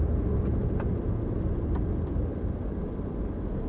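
Steady engine and road noise of a Volkswagen car, heard from inside the cabin while it is driven. The low engine hum eases about a second in, and there are a couple of faint clicks.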